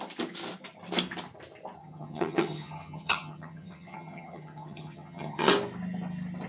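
Kitchen handling noises: a plastic container's lid being worked open and shut, with several sharp clicks and clatters, the loudest about half a second in, near the middle and near the end. A steady low hum runs underneath.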